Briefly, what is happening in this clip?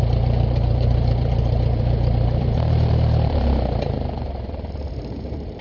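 Cessna 172's piston engine and propeller idling steadily.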